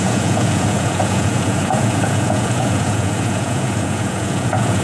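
Chopped onion, tomato and spring onion sizzling in oil in a nonstick frying pan while a wooden spatula stirs them, with a few light taps of the spatula on the pan.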